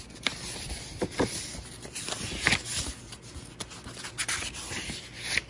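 Paper pages of an old book being leafed through, a string of short rustles and flicks scattered across the few seconds as the pages are turned to find a page.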